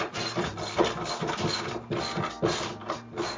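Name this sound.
ratchet wrench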